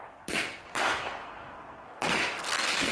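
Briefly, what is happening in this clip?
500-shot firework cake firing in quick succession.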